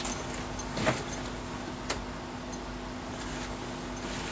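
A few faint clicks and ticks from switches and knobs being handled on a CB base station and the bench gear around it, the sharpest about two seconds in, over a low steady hum.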